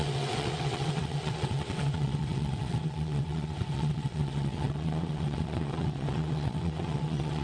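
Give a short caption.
Waste oil burner's blower running with a steady hum.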